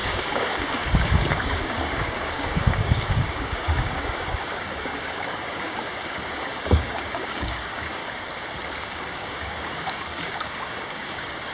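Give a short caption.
River current flowing around a kayak.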